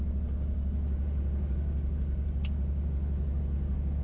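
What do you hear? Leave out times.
Helicopter heard from inside the cabin: a loud, steady low drone of the rotor and engine running, unchanging throughout.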